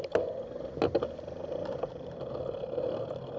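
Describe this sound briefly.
A bicycle pulling away from a stop.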